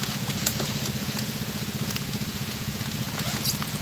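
Rain pattering steadily, with many small drop taps, over a low steady hum.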